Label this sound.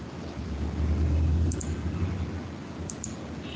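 computer mouse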